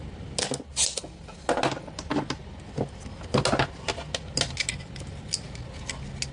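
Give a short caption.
Irregular sharp clicks and snaps of bench work desoldering a chip from a circuit board.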